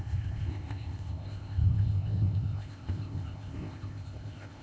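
Low, steady rumble of a boat's motor running at trolling speed, swelling louder for about a second around two seconds in.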